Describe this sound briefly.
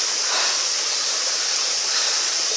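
Steady rushing hiss of a stream flowing among rocks, with no distinct sounds standing out.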